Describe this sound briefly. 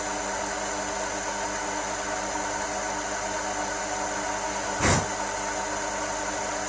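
Large Chinese metal lathe running at a steady speed, its motor and gearing giving a steady hum with several held tones.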